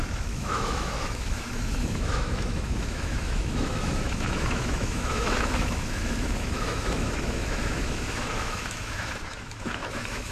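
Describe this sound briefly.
Mountain bike rolling fast down a dirt and grass trail, with tyre noise and the bike rattling over bumps under steady wind rush on the action camera's microphone.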